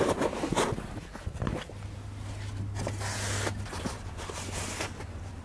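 Handling noises from fabric storage bins being put together and slid into a wooden drawer frame: a few light knocks and rustles in the first couple of seconds, then a steady low hum for about two seconds.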